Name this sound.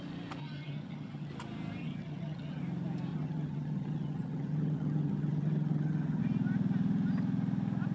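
vehicle engine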